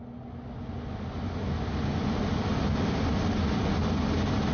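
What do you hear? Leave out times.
Furnace blower with a newly replaced motor and freshly cleaned blower wheel starting up: a low hum.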